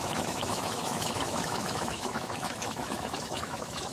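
Thick pork and potato curry simmering in a pot: steady bubbling with many small pops and spits from the gravy.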